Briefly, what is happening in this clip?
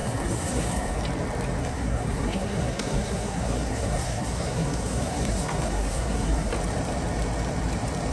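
Food sizzling on a tabletop barbecue grill, a steady hiss, with a few sharp clicks.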